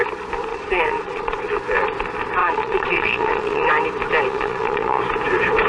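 Voices reciting the presidential oath of office on an old, hissy, muffled recording.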